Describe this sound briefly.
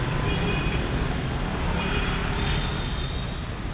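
City street traffic around a pedalled cyclo: motorbike and car engines passing close by over a steady hum of road noise.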